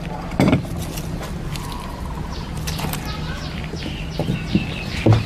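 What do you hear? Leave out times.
A wooden pestle pounding chilies, garlic and salt in a mortar.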